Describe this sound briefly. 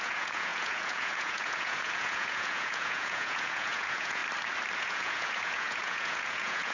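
Large concert audience applauding, a dense, steady clapping that holds at one level throughout.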